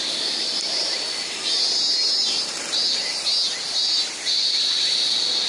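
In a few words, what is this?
insects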